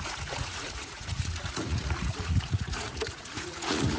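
Pond water splashing and trickling around people wading and handling netted fish, with short low knocks and bumps throughout.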